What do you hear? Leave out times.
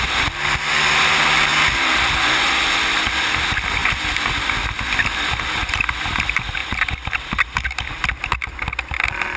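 Sport ATV engine running hard under a close-mounted camera, its pitch climbing and dropping several times as the rider accelerates and eases off. A steady rush of wind and road noise runs underneath.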